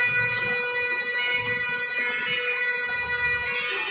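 Bagpipes playing a steady held tone.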